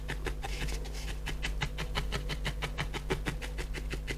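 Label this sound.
felting needle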